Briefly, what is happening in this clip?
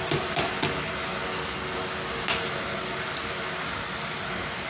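Kitchen handling sounds.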